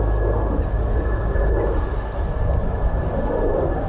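Passenger aircraft flying low overhead on its approach to land: a loud, swelling and ebbing rush of engine noise with a steady high whine. Low wind rumble sits underneath.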